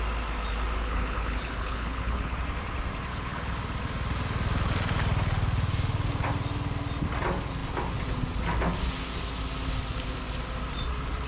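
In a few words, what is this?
excavator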